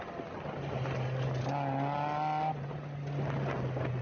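Car engine pulling hard through an autocross course, its note stepping down a little about a second in. Tyres squeal for about a second midway as the car corners.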